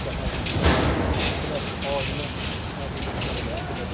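Wind buffeting a smartphone's microphone in the open air: a constant deep rumble and rushing noise, with a stronger gust about a second in.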